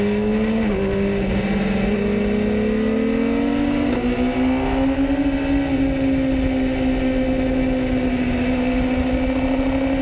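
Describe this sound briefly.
Kawasaki ZX-10R inline-four engine heard from on board at speed.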